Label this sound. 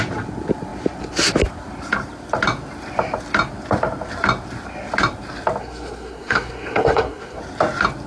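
wooden spoon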